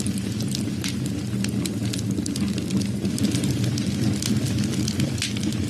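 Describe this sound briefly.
Irregular sharp crackles and clicks over a steady low hum.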